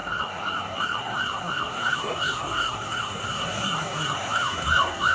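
Fire engine siren on a fast yelp: a quick up-and-down sweep repeated about two and a half times a second.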